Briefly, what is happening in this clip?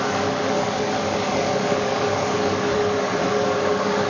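Vixen Aquablast wet-blasting cabinet running: a steady hiss of the air-driven water-and-abrasive jet blasting an aluminium Subaru EJ20 engine case, over a steady machine hum.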